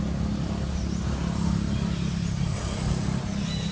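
A steady low engine rumble, like a motorbike running nearby, with birds giving short high chirps now and then above it.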